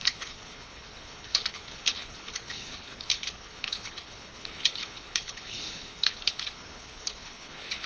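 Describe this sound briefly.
Computer keyboard keys tapped in quick, irregular runs of faint clicks: cursor keys pressed to step between timeline markers, and a clip pasted at each one.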